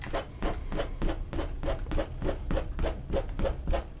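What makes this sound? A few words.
painting knife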